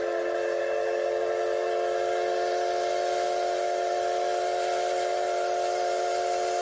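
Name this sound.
steam whistle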